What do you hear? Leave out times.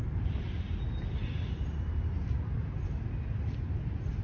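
Outdoor ambience.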